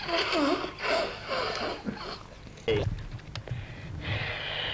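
Short vocal noises and a sharp click, then from about four seconds in the rising rushing noise of a jet aircraft passing over, its tone sweeping as it goes.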